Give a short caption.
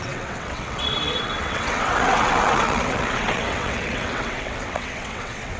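Street traffic noise.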